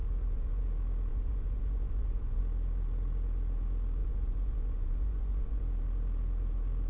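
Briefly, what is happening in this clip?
Farm tractor engine idling steadily while it warms up on a frosty morning, heard from inside the closed cab.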